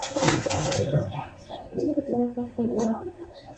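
Doves cooing, with low repeated notes and other irregular outdoor sounds.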